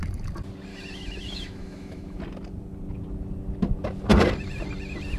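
A motor running steadily with an even hum, and a single sharp knock about four seconds in.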